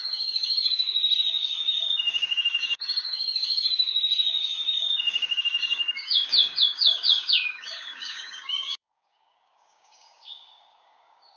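Canary singing: long, fast trills, one high and one lower, then a string of quick rising notes, cutting off suddenly about eight and a half seconds in. After that, faint chirps over a steady hiss.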